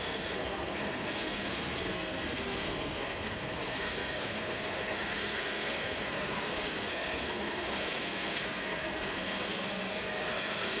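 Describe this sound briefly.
Canadian Pacific freight train rolling through at speed behind three GE diesel locomotives.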